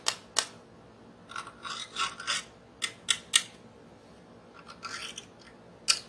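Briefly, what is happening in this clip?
A metal screwdriver tip tapping and scraping on the plastic fairing and winglets of a 1:12 scale diecast Kawasaki Ninja H2R model. It makes sharp clicks in quick runs of two to five, with two short scratchy rubs between them.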